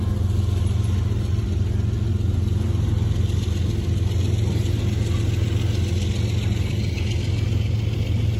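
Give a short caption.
CSX freight trains passing close by at a grade crossing, a loud steady rumble of wheels and cars on the rails.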